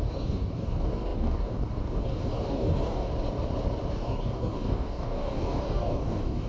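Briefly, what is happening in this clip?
Suzuki DR650SE's single-cylinder four-stroke engine running steadily as the motorcycle cruises along the road, with a continuous low drone.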